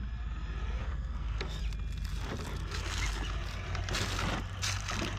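A 1/10-scale Traxxas TRX4 RC crawler's tires crunching and scraping over rocks as it climbs, the noise coming in rough bursts that get louder from about a second in, over a steady low rumble.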